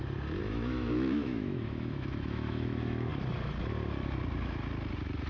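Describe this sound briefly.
Motocross dirt bike engine under load, its pitch climbing and falling again and again as the rider accelerates and backs off around the track, heard close up from the bike. A few knocks from the bike over the rough ground.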